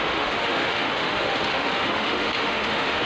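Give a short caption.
Heavy rain falling steadily: a dense, even hiss with scattered sharper drop taps.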